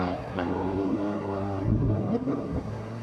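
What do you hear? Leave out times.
Peugeot 206 rally car's engine revving hard under power on gravel, its pitch climbing and dipping several times with throttle lifts and gear changes.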